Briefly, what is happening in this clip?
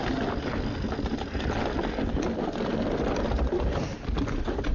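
Mountain bike ridden fast down a dirt singletrack: knobby tyres rolling over dirt and roots with the bike rattling and clattering in quick, dense clicks.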